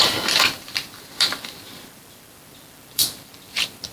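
A rustle of paper at the start, then a few sharp, quiet clicks at irregular intervals, two of them close together near the end: a small craft paper punch snapping shut as it punches out small paper hexagons.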